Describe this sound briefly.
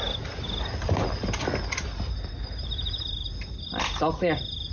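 Crickets chirping in a steady, pulsing high trill, with footsteps on a path as soldiers walk through it.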